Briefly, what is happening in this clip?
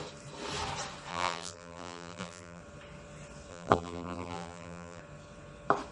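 A plastic cake scraper smoothing cream around the side of a cake while the wooden cake board is turned by hand: about six soft rubbing and scraping strokes in quick succession.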